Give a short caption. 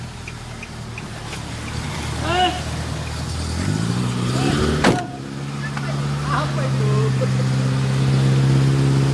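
Nissan Grand Livina's 1.5-litre four-cylinder engine running, its speed rising and falling several times as it is revved.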